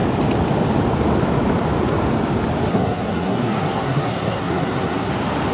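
Mountain creek flowing over a small cascade into a pool: a steady, even rush of water with no breaks.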